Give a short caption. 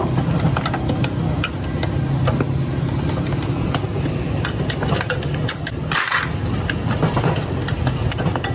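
Short metallic clinks and knocks of tools on a motorcycle's rear axle and wheel hardware as the wheel is taken apart for a puncture repair, over a steady engine hum.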